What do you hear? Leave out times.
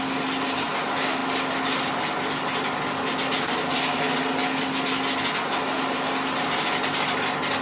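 Small feed pellet mill running steadily, its motor humming with a constant tone over a rattling hiss.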